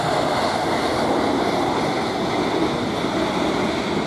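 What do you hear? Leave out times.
Airbus A321-231's twin IAE V2500 jet engines running at high power on the takeoff roll, a steady noise slowly growing louder, with a thin high whine over it.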